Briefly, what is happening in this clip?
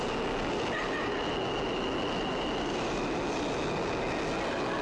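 R160 subway train entering an underground station and running along the platform as it slows, a loud steady rumble of wheels on rail. High squealing tones sit over it and shift in pitch now and then.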